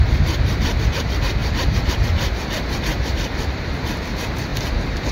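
Hand pruning saw cutting through an upright olive branch, topping the freshly planted cutting, in quick even back-and-forth strokes, about four a second, stopping shortly before the end.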